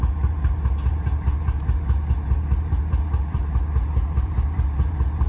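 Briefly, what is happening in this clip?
Diesel engine of a BNSF diesel-electric locomotive running at a standstill.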